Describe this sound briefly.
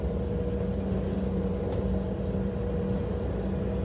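Transit bus interior under way: steady engine and road noise.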